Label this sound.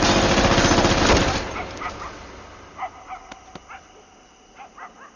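gunfire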